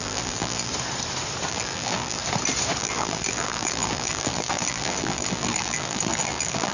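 Hoofbeats of a saddled horse loping on soft dirt arena footing: quiet at first, then clear, quick hoof strikes from about two seconds in, growing louder as the horse comes near.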